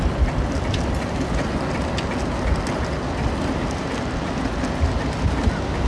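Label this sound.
bicycle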